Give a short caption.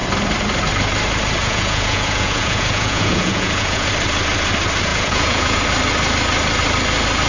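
Tractor engine running steadily as the tractor drives, heard close up from the driver's seat.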